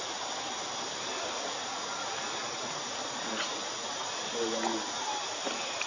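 Steady drone of insects, with a faint voice about four and a half seconds in and one sharp click just before the end.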